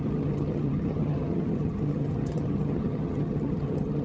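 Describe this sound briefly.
Steady cabin noise inside an Airbus A320 airliner on its landing approach: the engines and rushing air make an even roar, with a steady hum running through it.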